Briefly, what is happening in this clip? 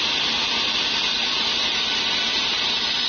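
Large band sawmill running steadily as its blade rips trembesi (rain tree) timber into rafters.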